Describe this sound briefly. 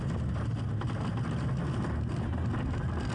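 Family roller coaster train running along its steel track: a loud, steady rumble of the wheels with light rattling.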